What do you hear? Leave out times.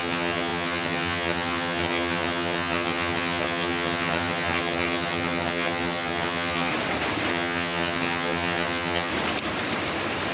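Steady rain shower falling on banana plants and dense foliage: an even, unbroken wash of rain with fine scattered drop patter.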